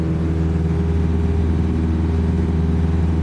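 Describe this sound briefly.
Cessna 172SP Skyhawk's four-cylinder Lycoming engine and propeller running steadily in the climb after takeoff, a loud, even drone heard inside the cabin.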